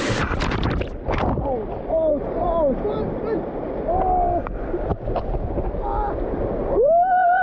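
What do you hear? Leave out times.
Swollen, fast floodwater rushing and splashing close by.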